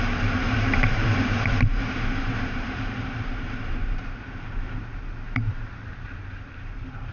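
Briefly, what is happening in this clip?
Motorcycle engine running with wind rushing past, heard from the rider's position.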